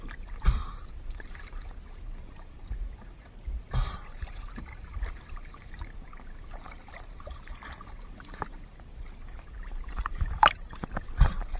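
Water sloshing and splashing against a wooden boat's hull as a large speared fish is lifted out of the sea, with a few knocks on the wooden boat, the sharpest two near the end.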